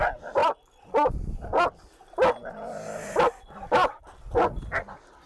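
A leashed Kangal dog lunging and barking again and again in short, sharp barks at irregular intervals. It is worked up at the wolves in front of it.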